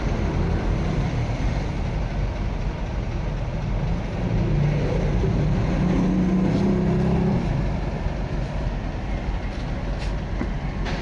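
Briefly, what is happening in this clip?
Steady low rumble of street traffic.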